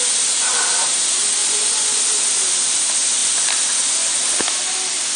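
Steady high hiss, with two light knocks near the end about a second apart, the second one duller.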